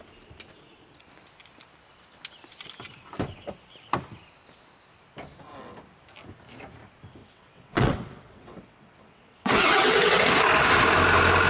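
A few quiet clicks and knocks and a louder thump, then an old, loud Ford F-350 diesel truck engine starts nearly nine and a half seconds in, catching at once, revving briefly and settling into a steady idle.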